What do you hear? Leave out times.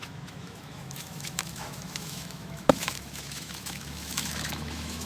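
Crunchy sand-cement chunks dipped in a basin of water and crumbled by hand.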